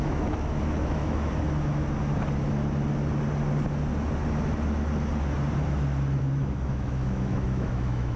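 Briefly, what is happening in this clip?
BMW R nineT's 1170 cc boxer twin exhaust while riding.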